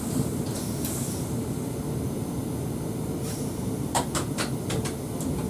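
Steady running noise inside the cab of an ES2G Lastochka electric multiple unit moving along the track. A little over four seconds in comes a quick, irregular run of sharp clicks.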